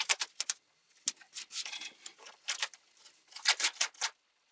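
Paper masking tape pulled off its roll in a series of short, crackling rips, with sharp clicks of scissors and of the tape being handled and pressed onto a wooden board.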